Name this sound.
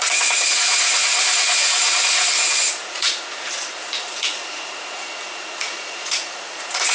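power drill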